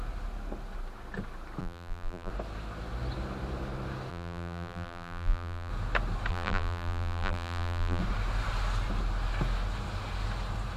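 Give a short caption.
Car driving on wet city streets, heard from inside the cabin: a steady low rumble of engine and tyres with a hiss of tyres on the wet road and scattered light clicks.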